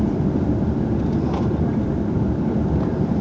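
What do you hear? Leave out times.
Passenger train running at speed, heard from inside the carriage: a steady low rumble of wheels and running gear on the rails, with a few faint, brief high clicks.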